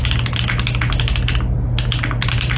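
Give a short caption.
Foamless 65% mechanical keyboard with HMX x Retros80 KD200 linear switches, ABS Cherry-profile keycaps and a carbon-fibre plate, typed on fast in a dense run of clacky keystrokes over a low steady hum.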